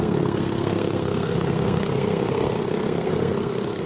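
A pack of flathead go-kart engines racing together, their sound merged into one steady drone.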